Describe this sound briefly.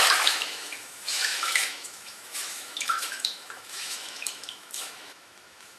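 Wet baby clothes being squeezed and wrung out by hand in a plastic basin of soapy water.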